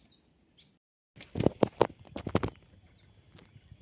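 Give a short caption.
Outdoor creekside ambience.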